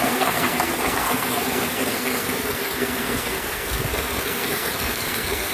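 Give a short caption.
Heavy rain falling steadily, with rainwater running in a shallow stream over the muddy ground.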